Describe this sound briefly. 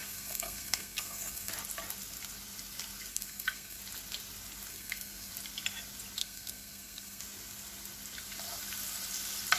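Tortang giniling patties (minced beef, vegetables, egg and flour batter) frying in oil in a nonstick pan.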